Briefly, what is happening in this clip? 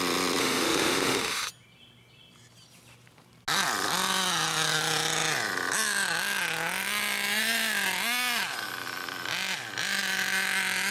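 Small nitro engine of an OFNA Ultra LX Comp RC buggy being driven, its pitch rising and falling again and again as the throttle is blipped.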